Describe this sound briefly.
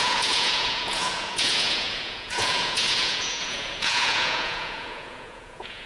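A rally of rackets: the hard ball cracks off the rackets, front wall and floor in quick succession, each hit ringing and echoing through the enclosed court.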